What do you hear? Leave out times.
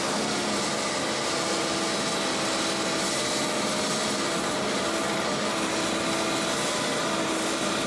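Tracked excavator's diesel engine and hydraulics running steadily under load while its ditch-cleaning bucket drags weed and mud through a water-filled ditch.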